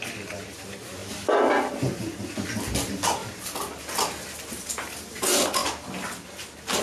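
Hands crinkling gold-foil paper cracker wrappers and rustling paper confetti in a plastic basin while the crackers are stuffed. A few sharper clattering knocks stand out, the loudest about one and a half seconds in and another about five and a half seconds in.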